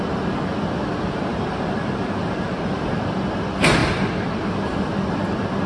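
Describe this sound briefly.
Two Shinkansen trainsets, a green Hayabusa and a red Komachi, coupling nose to nose: a steady hum and running noise slowly grow louder.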